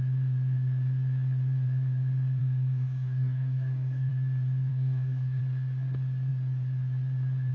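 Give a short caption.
Steady low test tone driving the vibrating plate, with faint higher overtones.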